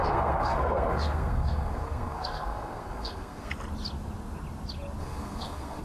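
A small bird calling with short, high chirps, about two a second. A rustling noise fades out in the first second.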